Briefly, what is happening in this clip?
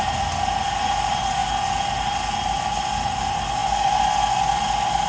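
Smithy 1220 LTD combo mill-lathe's milling spindle running with a steady whine as a 3/16-inch end mill is fed along a cut in a metal plate.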